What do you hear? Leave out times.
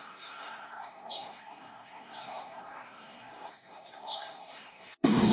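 Outdoor ambience with short, high bird chirps scattered through it and a faint wavering tone in the background.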